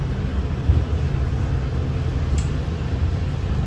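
Elevator car's steady low hum with a light hiss.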